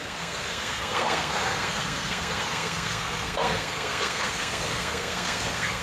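Plastic bags crinkling and rustling as caramel popcorn is packed by hand, with two louder crinkles about a second in and midway, over a steady background hiss.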